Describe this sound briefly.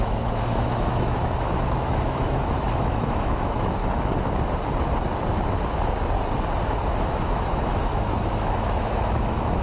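Open-wheel single-seater race car driven at speed on track, heard from an onboard camera: a loud, steady mix of engine noise and wind rush over the microphone.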